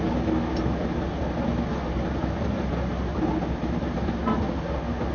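A machine running with a steady low hum, with a few faint clicks.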